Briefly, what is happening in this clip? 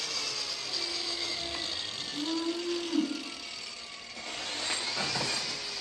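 Electric angle grinder grinding down a cow's hoof horn, its motor whine sagging in pitch several times as the disc bites into the hoof.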